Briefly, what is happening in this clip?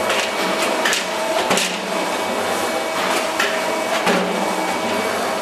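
Hydraulic travelling-head die cutting press punching sandpaper discs.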